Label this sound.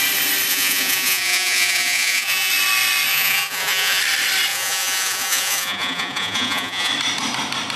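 rotary tool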